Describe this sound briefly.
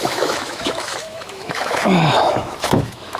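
A hooked sheepshead splashing at the water's surface.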